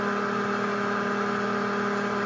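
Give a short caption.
Electric motor humming steadily at one unchanging pitch, with a few faint light clicks now and then.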